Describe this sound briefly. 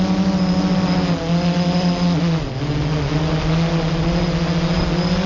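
Blade 350 QX2 quadcopter's electric motors and propellers, heard from the camera on board: a loud steady buzzing hum whose pitch rises and falls with the throttle.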